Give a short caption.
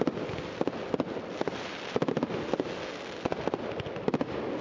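Aerial fireworks display: a dense, continuous barrage of shell bursts.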